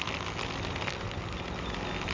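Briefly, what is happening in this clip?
John Deere zero-turn riding mower running steadily with its blades cutting dry grass: a steady engine hum over a rushing noise.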